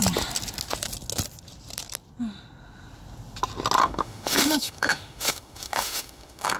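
Crinkling and crunching handling noises in irregular bursts, growing louder and denser near the end.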